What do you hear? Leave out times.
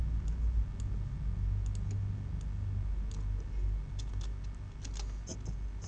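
Irregular clicking of computer keys and mouse buttons in small clusters, over a steady low hum from the recording.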